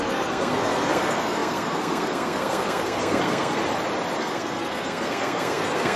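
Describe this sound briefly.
Ocean surf.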